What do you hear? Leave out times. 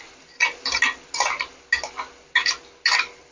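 Hot mustard oil spitting and popping as wet red chilli paste fries in it.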